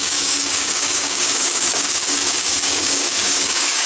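Hot sesame oil sizzling loudly and steadily as lemon pickle pieces coated in chilli powder are tipped in and stirred with a wooden spatula; the hiss starts suddenly as the pickle hits the oil.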